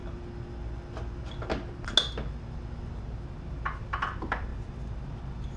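Scattered clicks and light knocks of hard plastic and wiring being handled as bulb sockets are fitted into the back of a headlight assembly. The sharpest click, with a brief ring, comes about two seconds in, and a few quicker clicks follow near the end.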